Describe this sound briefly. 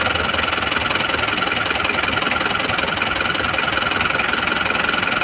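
Car engine idling steadily, with a steady high whine over it, while water is poured into the open radiator filler neck; the engine is run so fresh water circulates and flushes the dirty water out of the engine block.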